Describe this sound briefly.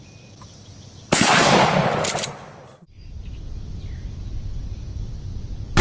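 Mossberg 500 12-gauge pump shotgun firing a slug.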